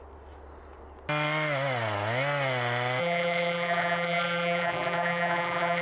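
Chainsaw cutting into the base of a pine trunk at high revs. Its engine note dips again and again as the chain bogs in the cut, then picks back up. It starts abruptly about one and a half seconds in, after a low steady hum.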